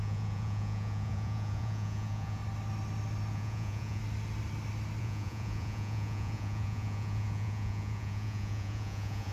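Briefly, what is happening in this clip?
Piper Saratoga's six-cylinder Lycoming engine and propeller droning steadily inside the cabin, throttled back to about 2060 rpm and 12 inches of manifold pressure for the approach descent.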